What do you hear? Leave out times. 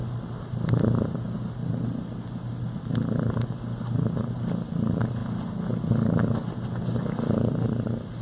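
Nursing mother cat and her two-week-old kittens purring softly.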